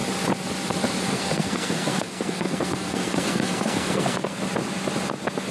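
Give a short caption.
Towing motorboat's engine running steadily at speed, holding an even pitch, with wind buffeting the microphone and the wake's water rushing behind the boat.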